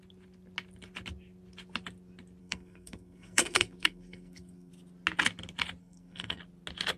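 Plastic drink bottle being handled by its screw cap: irregular clicks and crackles of the cap and thin plastic, with the loudest clusters a little past a third of the way in and again about two-thirds in. A steady low hum runs underneath.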